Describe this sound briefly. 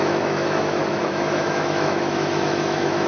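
Quad bike engine running steadily under way across sand, heard close from the rider's own machine.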